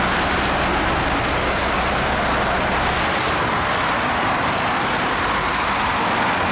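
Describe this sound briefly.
Dense freeway traffic: a steady noise of cars passing.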